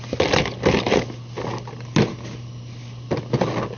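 Boxed action figures in clear plastic window packaging being set down and stacked: a series of short, light plastic knocks and rattles, with a steady low hum underneath.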